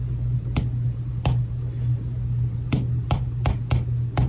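Apple Pencil tip tapping on an iPad's glass screen: about seven sharp clicks, a few apart at first, then coming quicker in the second half. A low steady hum runs underneath.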